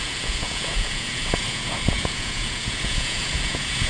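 Steady rush of Minnehaha Falls close by, with a few short knocks of footsteps on the rocky gravel path behind the falls.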